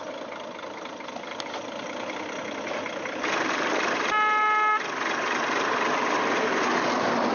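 Toyota pickup truck driving up a dirt road, its engine and tyre noise growing louder as it approaches, with one short horn honk about four seconds in.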